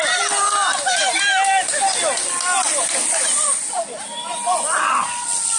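Roadside spectators shouting encouragement to cyclists crossing the finish line, several voices calling out over one another.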